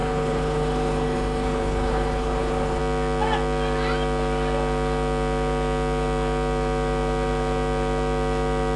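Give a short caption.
Steady electrical mains hum with a buzz of many overtones from the pub's karaoke sound system, idling between songs with nothing playing through it.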